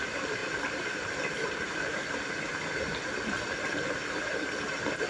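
Tomato sauce with carrots and bell peppers simmering in a pan: a steady bubbling with many small pops.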